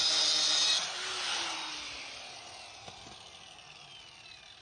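Handheld electric circular saw with a freshly resharpened blade cutting through a wooden plank, then released about a second in. Its motor whine falls in pitch and fades as the blade spins down.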